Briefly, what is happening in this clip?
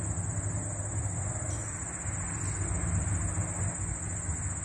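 A steady, high-pitched insect chorus trilling without a break, over a low rumble of wind on the microphone.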